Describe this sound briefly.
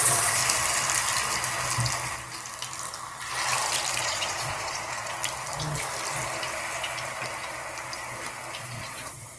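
Batter-coated paneer cubes deep-frying in hot oil.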